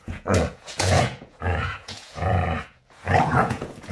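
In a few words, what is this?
dog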